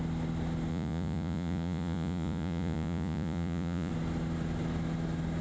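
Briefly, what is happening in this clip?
Piper PA-28 light aircraft's piston engine and propeller droning steadily in cruise, heard inside the cabin.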